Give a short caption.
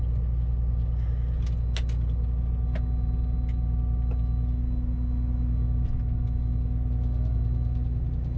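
Claas Lexion 670 combine harvester running steadily, its engine drone heard from the driver's position, with a few scattered light clicks and knocks.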